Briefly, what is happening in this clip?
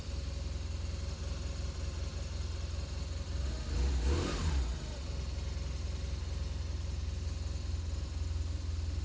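2012 BMW R1200RT's boxer twin engine idling steadily.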